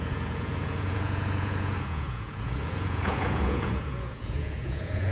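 Pickup truck engine running steadily under load while it pulls a stuck car on a tow strap, with a brief harsher surge of noise about three seconds in.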